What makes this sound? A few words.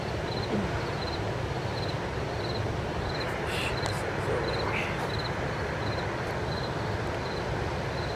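insect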